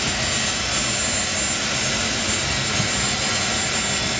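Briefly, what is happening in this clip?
Avro Vulcan's Rolls-Royce Olympus turbojets running steadily, heard from inside the cockpit: constant loud jet noise with thin, high-pitched whines held at an even pitch.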